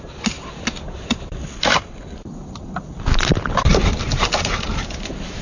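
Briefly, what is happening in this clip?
Scattered scrapes, rustles and crunches of digging work in soil and dry leaf litter.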